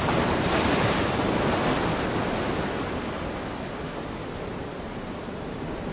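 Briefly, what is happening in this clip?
Ocean surf breaking.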